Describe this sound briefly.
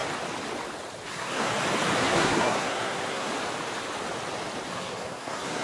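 Sea surf.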